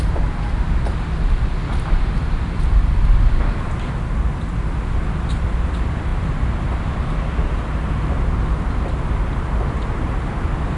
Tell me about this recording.
soundmap: cologne/ nrw, project: social ambiences/ listen to the people - in & outdoor nearfield recordings